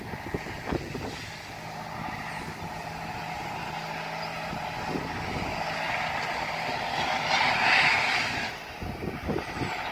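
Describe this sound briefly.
Distant tractor engine running steadily as it pulls a slurry tanker spreading over a field.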